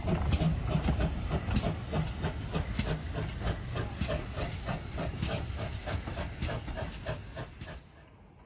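GWR 5700-class pannier tank steam locomotive 7714 pulling away with its train, chuffing steadily at about two to three beats a second over a hiss of steam. The sound drops off suddenly near the end.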